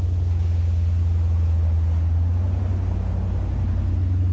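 Powerboat running at steady speed: a low, even engine drone under the rush of wake water and wind.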